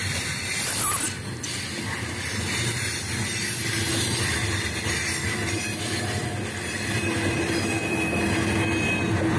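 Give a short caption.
A freight train's loaded container flatcars rolling past close by: a continuous noise of wheels running over the rails, steady with brief dips now and then.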